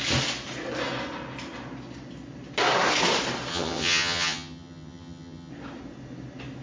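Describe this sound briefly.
Metal baking sheets being taken out of an oven and set down on a stainless-steel range top: several sharp clattering knocks of the pans, with longer rustles of the parchment paper lining them.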